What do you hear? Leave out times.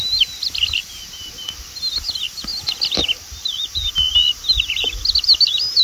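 Several birds singing: a busy chorus of quick, high, sweeping chirps.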